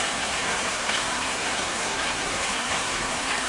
Ascolto il tuo cuore, città. I listen to your heart, city. Several chapters **SCROLL DOWN FOR ALL RECORDINGS** - Its one oclock with rain in the time of COVID19 Soundscape
"It's one o'clock with rain in the time of COVID19" Soundscape
Chapter LXXIII of Ascolto il tuo cuore, città. I listen to your heart, city.
Monday May 11th 2020. Fixed position on an internal (East) terrace at San Salvario district Turin, sixty two days after (but eoight day of Phase II) emergency disposition due to the epidemic of COVID19.
Start at 1:14 a.m. end at 1:32 a.m. duration of recording 18’:15”
Piemonte, Italia, 11 May 2020, ~01:00